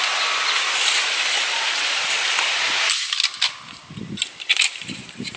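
Steady hiss of sizzling and steaming from the smoking campfire, which cuts off suddenly a little over two and a half seconds in. Then come sharp snaps and crackles of dry twigs and grass stems being broken by hand, with soft low thuds between them.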